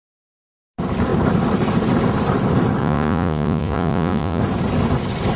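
Silence for about a second, then a steady rush of water running through a shallow creek riffle, with wind buffeting the microphone.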